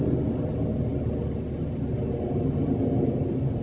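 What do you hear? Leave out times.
Steady low rumble of distant highway traffic.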